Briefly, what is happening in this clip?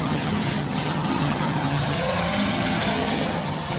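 Six-cylinder demolition derby cars revving hard, their engine pitch rising and falling again and again as they ram each other, with the knocks and crunches of collisions among the engine noise.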